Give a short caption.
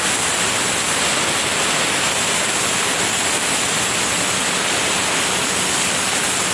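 Compressed-air paint spray gun hissing steadily while spraying paint.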